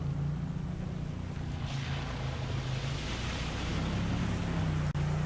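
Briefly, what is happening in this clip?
Can-Am UTV engine revving up and down as it drives through a creek, with several surges of water splashing and spraying off the tyres.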